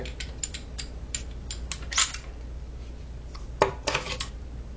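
SIG Sauer P229 pistol being field-stripped: a string of sharp metal clicks and clacks as the slide is worked and taken forward off the frame, loudest about two seconds in and again near four seconds.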